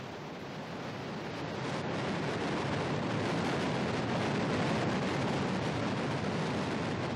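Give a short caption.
Water rushing uncontrolled out of a failed dam spillway gate.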